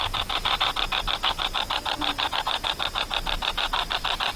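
Spirit box app scanning through a phone's speaker: an even, rapid chatter of short static pulses, about ten a second.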